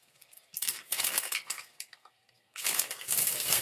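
Packaging rustling and crinkling as a product is handled and unwrapped, in two stretches: about a second in and again near the end.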